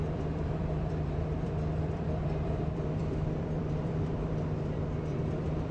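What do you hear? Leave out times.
Inside a Toyota HiAce van cruising at highway speed: a steady rush of road and wind noise with a low engine drone holding one pitch.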